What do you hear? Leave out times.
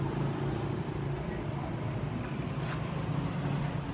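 Street traffic noise with a motorbike engine running close by, a steady low hum.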